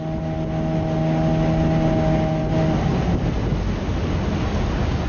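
Jon boat's outboard motor running under way, a steady hum with wind rushing over the microphone; about three seconds in the hum is lost under the wind noise.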